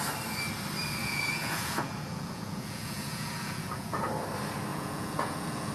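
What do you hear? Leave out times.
Plasma torch of a Start-2A CNC plasma cutting machine hissing steadily as it cuts 3 mm mild steel sheet.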